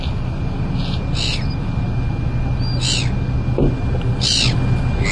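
Seagulls calling: about four short, high calls, each sliding downward, the last the longest, over a steady low rumble. A single dull thump about three and a half seconds in.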